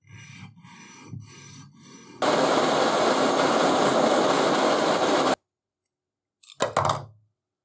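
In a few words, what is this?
abrasive stone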